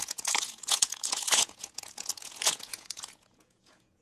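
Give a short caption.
Foil wrapper of a hockey card pack being torn open and crinkled.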